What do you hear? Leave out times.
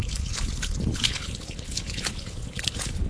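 Shallow water splashing and trickling, with many small splashes over a steady low rumble.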